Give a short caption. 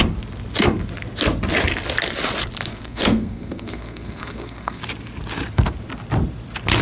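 Slime being squeezed and stretched by hand.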